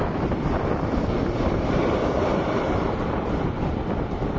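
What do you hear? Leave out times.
Wind buffeting the microphone, mixed with the engine and propeller noise of an ATR twin-turboprop airliner touching down and rolling out on the runway. The sound is loud and steady throughout.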